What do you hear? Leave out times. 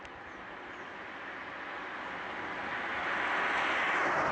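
Two road vehicles passing close by in turn, each a swelling and fading rush of tyre and engine noise.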